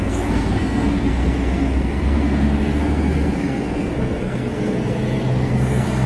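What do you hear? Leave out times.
Semi tractor-trailers driving past on a road.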